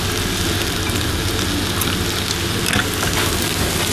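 Couscous patties frying in a pan of oil, a steady soft sizzle, with one short knock about two and a half seconds in.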